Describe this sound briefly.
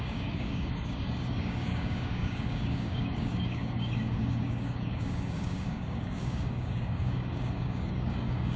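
Steady low drone of road traffic, even and unbroken, with a constant low hum running through it.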